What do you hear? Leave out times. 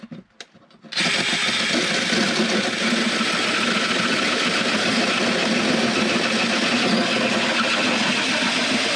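DeWalt cordless drill driving a hole saw through a pine plank wall.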